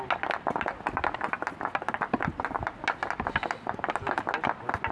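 Several hockey sticks knocking balls during a stickhandling drill: quick, irregular, overlapping clacks, many a second.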